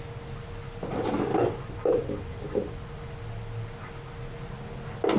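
Wet handling sounds of a kitten being washed over a plastic basin of water: a few short sounds around the middle and a louder one near the end, over a faint steady hum.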